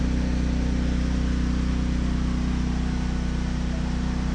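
A 7000-running-watt gasoline generator running with a loud, steady drone that holds the same pitch throughout, under the load of the aquarium pumps.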